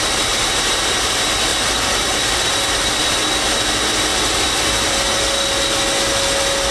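Small quadcopter drone's propellers whirring steadily in flight, a constant rushing hiss with a faint high whine; a lower steady tone joins about four and a half seconds in.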